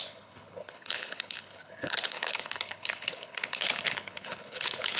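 Clear plastic bag crinkling as a TV remote is slid out of it: a few scattered crackles at first, then dense, rapid crinkling from about two seconds in.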